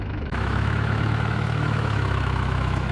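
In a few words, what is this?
car engine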